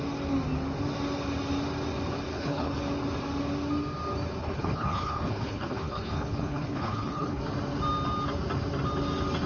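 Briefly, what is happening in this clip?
Liebherr PR 746 crawler dozer's diesel engine running steadily.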